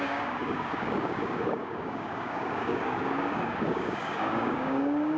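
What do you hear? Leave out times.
Supercars accelerating hard away one after another, each engine's pitch rising through the revs and dropping back at the upshifts, over and over.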